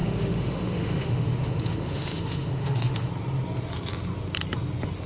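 Small metallic clicks of a precision screwdriver working on screws and a metal shield plate inside an opened smartphone, with a couple of sharper clicks about four and a half seconds in, over a steady low hum.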